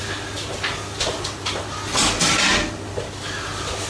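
Kitchen handling noises: a few light knocks, then a short clatter a little over two seconds in.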